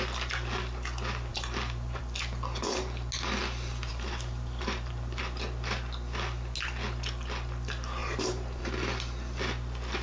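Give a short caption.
A person chewing a spoonful after spoonful of crunchy breakfast cereal, a mix of Reese's Puffs and cinnamon-square cereal: a steady run of irregular crisp crunches, some bites sharper and louder than the rest, over a steady low hum.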